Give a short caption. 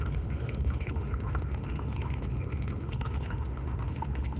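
Water pouring and splashing steadily, with a low rumble underneath.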